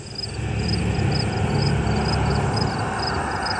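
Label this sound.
insects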